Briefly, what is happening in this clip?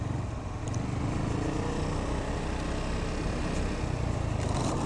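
A Yamaha maxi-scooter's engine running as it is ridden, under a steady wash of wind and road noise.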